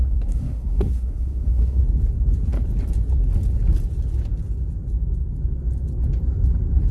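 Low, steady rumble of a vehicle driving slowly over a dirt lot: engine and tyre noise, with a couple of faint knocks about one and two and a half seconds in.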